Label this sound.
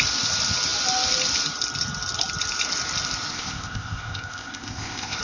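water splashing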